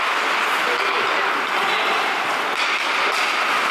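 Ice hockey rink during live play: a steady hiss of skates on ice and arena noise, with a few sharp clacks of sticks and puck.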